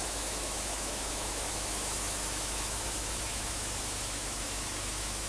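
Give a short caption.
Steady rushing and bubbling water in an aerated biofloc shrimp tank: many aeration points churning the water into foam while fresh water pours in from a pipe. A faint low hum runs underneath.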